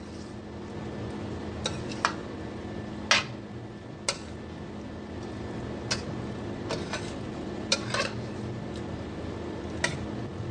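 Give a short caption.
Metal spoon knocking and clinking against a stainless steel pot while stirring fried chicken pieces into sauce.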